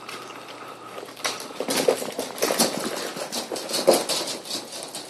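Chihuahua puppies' claws pattering on a laminate wood floor as they scamper about: a quick, irregular run of small clicks and taps that starts about a second in.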